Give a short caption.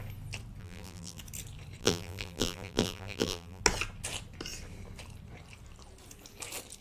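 Close-miked eating of spicy instant ramen noodles: wet chewing and slurping of forkfuls, with many irregular sharp mouth clicks.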